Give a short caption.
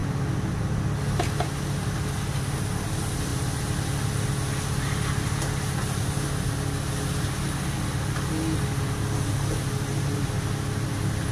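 Chicken masala sizzling steadily as it fries in a steel kadai on a gas burner, over a steady low hum, with a few sharp metal clicks from the pan and spatula.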